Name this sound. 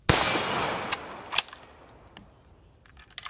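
rifle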